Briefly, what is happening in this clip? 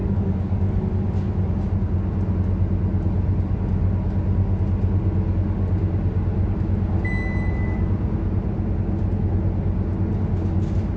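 Scania K230UB single-deck bus cruising at speed, heard from inside the cabin: a steady drone from its rear-mounted five-cylinder diesel and drivetrain.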